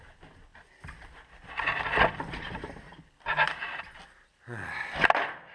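Studded rubber snowmobile track being pulled around its rear skid by hand, scraping and clattering over the slide rails in several separate heavy pulls.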